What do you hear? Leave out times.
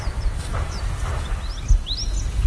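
Small birds calling.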